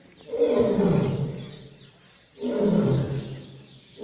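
A lion roaring: three calls in a row, each sliding down in pitch, the last one shorter.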